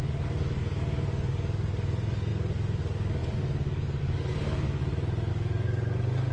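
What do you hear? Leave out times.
Side-by-side UTV engine running steadily, its pitch drifting up and down with the throttle.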